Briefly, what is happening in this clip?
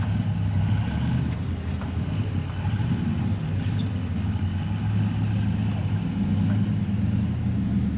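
Off-road vehicle engines running and working as the rigs climb and drive over rocky dirt ground, their pitch and level rising and falling.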